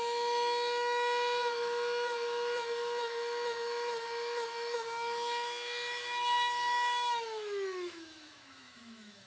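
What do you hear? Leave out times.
A handheld Dremel rotary tool runs at a steady high whine as it cuts lines and stitch marks into foam. Its pitch dips briefly when the bit bears on the foam and pulses in short runs as the stitches are cut.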